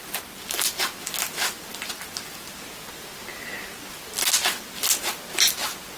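Crunchy clear slime with beads mixed in being squeezed and stretched by hand, giving scattered crackles and pops. A quieter stretch in the middle, then a burst of louder crackles about two-thirds of the way through.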